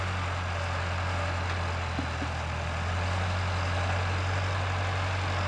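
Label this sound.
tractor engine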